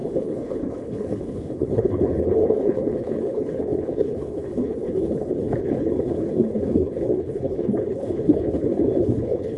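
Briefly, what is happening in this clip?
Muffled underwater bubbling and gurgling of air streaming out of air-fed sea-walk helmets, picked up underwater.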